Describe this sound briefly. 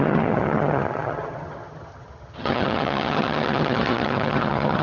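Battle sounds of machine-gun and rifle fire in long rapid bursts, broken by a few short lulls.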